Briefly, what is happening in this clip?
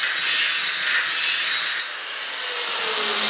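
Milwaukee angle grinder cutting and grinding steel, its motor whine sagging in pitch each time the wheel bears into the metal and climbing back as the pressure eases. The sound breaks off and picks up again abruptly a few times.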